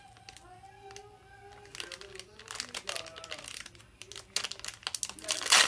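Foil Pokémon booster pack wrapper crinkling as it is handled and opened by hand: irregular crackles, loudest and densest near the end.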